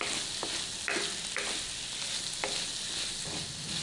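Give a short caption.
Chayote stir-fry sizzling steadily in a kadai, with a spatula scraping and clicking against the pan.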